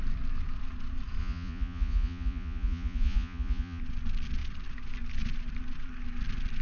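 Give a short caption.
Loud wind buffeting on a bicycle-mounted action camera's microphone while riding, a deep rumble that rises and falls unevenly, with a faint steady hum underneath.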